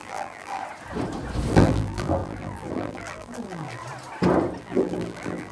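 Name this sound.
work noise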